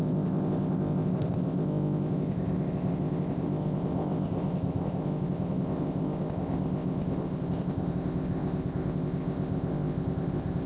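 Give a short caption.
Steady cabin noise of a jet airliner in cruise flight, the engines and rushing air heard from inside the passenger cabin, deep and even, with a thin high steady whine over it.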